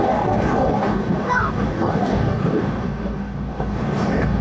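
Harbour ferry's engine running as it comes in toward the wharf, a steady hum under background voices, with a short high chirp about one and a half seconds in.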